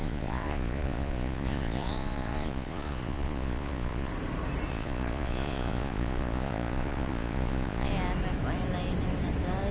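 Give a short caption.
Steady rumble of street traffic, with short snatches of voices now and then.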